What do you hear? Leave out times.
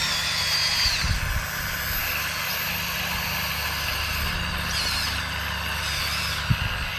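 Electric motors and hydraulic pump of a radio-controlled hydraulic construction model running steadily.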